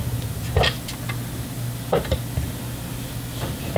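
A few light clicks and taps of a plastic model railroad covered hopper being handled and set down on a tabletop, over a faint steady low hum.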